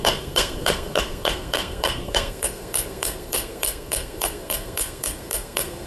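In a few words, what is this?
hammer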